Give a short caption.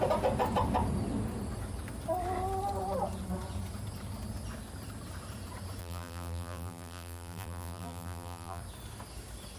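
A flock of hens and roosters clucking and calling while they feed.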